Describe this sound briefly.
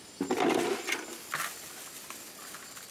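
Shredded paper rustling as it is tipped from a plastic bucket and dropped by hand into a chest freezer.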